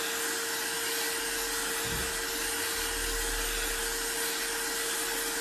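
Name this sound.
hot air blower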